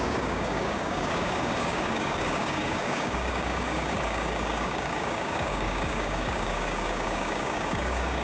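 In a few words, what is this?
bus engine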